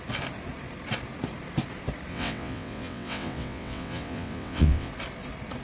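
Soft scattered taps and rustles of hands working dough and a plastic cup being pressed on a floured board, with one louder low thump about four and a half seconds in.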